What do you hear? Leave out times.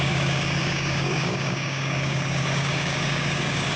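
Pulling tractor's diesel engine running flat out, dragging a weight-transfer sled down the track.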